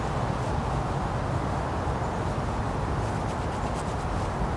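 Paintbrush rubbing paint onto a painting panel, a steady rubbing.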